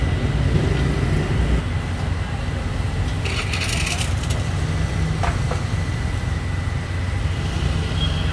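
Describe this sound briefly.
Meat cleaver chopping through roast poultry on a cutting board.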